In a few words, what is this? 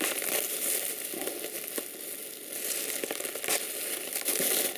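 leaf rustling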